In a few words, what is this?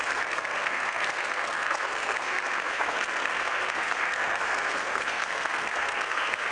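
audience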